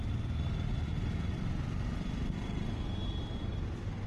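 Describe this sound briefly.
Steady low rumble of road traffic on a city street.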